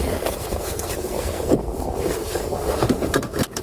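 Car running, heard from inside the cabin as it gets under way: a steady rumble and rushing noise with a few short knocks and clicks, most of them near the end.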